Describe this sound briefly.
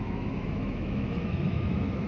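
Rail vehicle running on track with its wheels squealing in sliding high tones over a low rumble, growing steadily louder as it comes closer.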